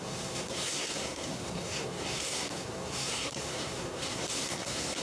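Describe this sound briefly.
Footsteps crunching and rustling through dry fallen leaves, in uneven steps.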